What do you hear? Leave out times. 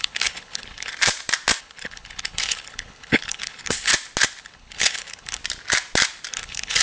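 4x4 Rubik's cube being turned fast with finger tricks through the edge-flip parity algorithm: a quick, irregular run of sharp plastic clicks and clacks as the layers snap round, with a few short pauses between move groups.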